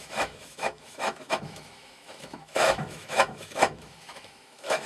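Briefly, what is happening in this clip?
Chris Reeve Sebenza 21 knife with an S35VN steel blade shaving curls off the edge of a wooden stick: quick scraping strokes in bursts, with short pauses between them. The steady whittling wears the edge down as part of an edge-retention test.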